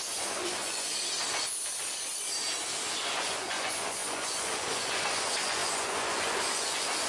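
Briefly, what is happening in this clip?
Diesel freight locomotive's multi-chime air horn sounding two blasts.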